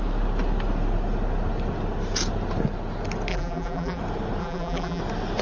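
Steady low rumble inside a car's cabin with the engine running, broken by a few light clicks and a brief hiss about two and a half seconds in.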